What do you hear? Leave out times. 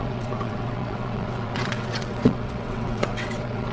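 Kitchen clatter: scattered light knocks and clicks of cookware and utensils.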